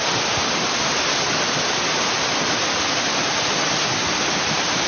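A flash-flood torrent of muddy floodwater rushing down a street, a steady, even rush of water.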